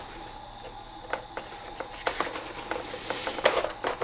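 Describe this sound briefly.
Light plastic clicks and rustling of RC servo lead connectors and their wires being handled, unplugged and pushed onto the pins of a replacement flight-stabilizer gyro.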